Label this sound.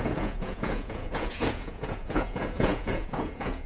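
train wheels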